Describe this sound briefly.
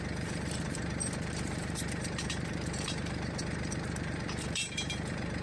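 Tractor engine idling steadily while a steel log chain clinks now and then as it is wrapped around a log and hooked to the hitch.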